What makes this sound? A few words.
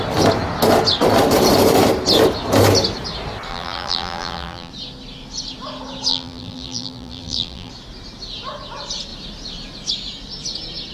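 hacksaw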